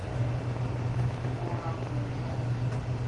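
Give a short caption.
A steady low hum, with faint voices now and then.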